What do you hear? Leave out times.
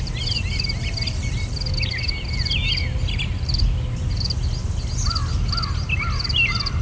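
Nature ambience of insects chirping in a steady, evenly pulsing rhythm, with many short chirping calls over them and a low steady rumble underneath.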